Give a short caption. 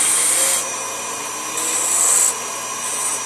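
Wooden blank sanded against the spinning drum of a mini lathe.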